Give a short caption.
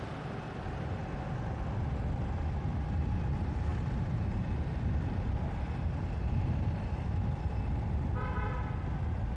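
City street traffic heard from a moving vehicle: a steady low rumble of engines and road noise.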